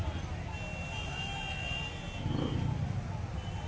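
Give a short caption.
Many motorcycles riding past in a dense procession, their engines a steady low rumble.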